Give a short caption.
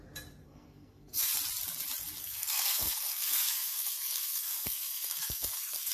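Chopped cabbage and capsicum hitting hot oil in a steel wok.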